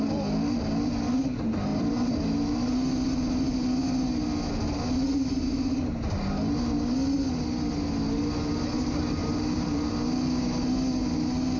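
Rally car engine running hard at high revs, heard from inside the car. The pitch stays high and fairly steady, with brief dips in revs near the start and again about five and a half seconds in.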